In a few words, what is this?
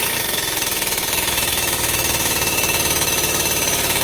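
impact wrench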